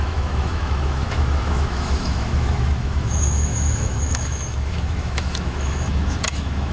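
Low steady rumble of a car idling, heard from inside the cabin, with a few sharp spoon clicks against the plastic serving tray. A thin high whine sounds briefly in the middle.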